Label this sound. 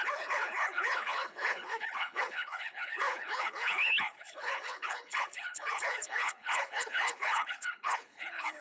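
dog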